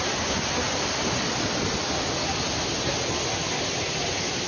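Waterfall in flood: a heavy volume of water pouring down the rock face and rushing through the rapids below, a steady, even rushing noise.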